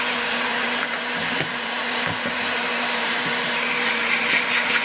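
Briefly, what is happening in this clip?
Cordless stick vacuum running steadily with a high whine, its suction hiss rising and falling as the nozzle is worked over the filter and brush parts.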